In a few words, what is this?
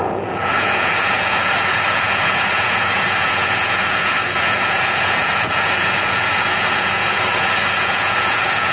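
CB radio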